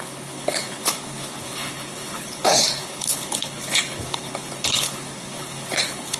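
A baby chewing and smacking his lips as he eats rice, tofu and peas from his fingers, with short wet mouth clicks scattered through. The loudest sound, a little before the middle, is a brief one that drops in pitch.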